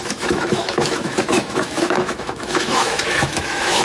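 Handling of a cardboard mailer box: a series of light knocks and taps about half a second apart, with soft rustling in between.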